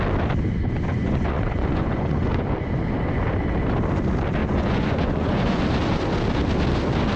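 Wind buffeting a helmet-mounted camera microphone at about 35 mph on a downhill skateboard run, mixed with the rumble of urethane wheels on asphalt. The noise is steady and unbroken.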